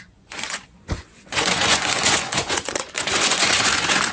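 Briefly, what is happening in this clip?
Paper and craft-kit materials handled by hand.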